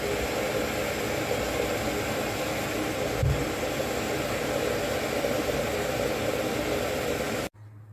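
Steady rushing background noise that starts and stops abruptly, with a single soft thump about three seconds in as potatoes are set down on the wooden table.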